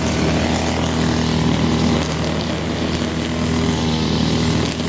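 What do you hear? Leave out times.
A small engine running steadily with a droning hum.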